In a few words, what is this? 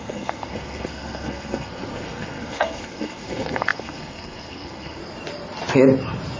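roar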